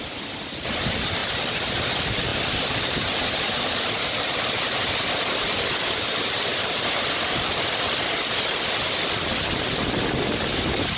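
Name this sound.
wind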